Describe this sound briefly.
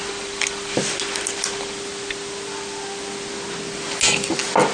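Nail tip cutter snipping through plastic false nail tips: scattered sharp clicks.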